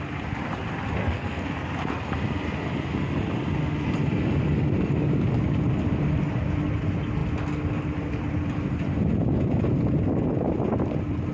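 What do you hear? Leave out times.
Engine and road noise of a moving pickup truck, heard from its open load bed, with a steady low hum and wind buffeting the microphone.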